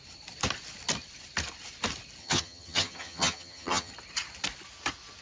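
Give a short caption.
Rhythmic chopping.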